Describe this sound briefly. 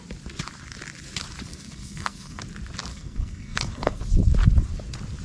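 Footsteps crunching on dry eucalyptus leaves and bark litter, an irregular run of short crackles.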